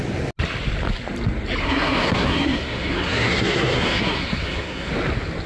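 Small wave washing up over the sand at the water's edge. The surf's hiss swells about one and a half seconds in, peaks, then fades as the water draws back.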